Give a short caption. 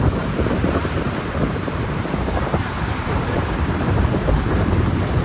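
Strong wind buffeting the microphone, a rough low rumble at a fairly even level, over the wash of a choppy sea.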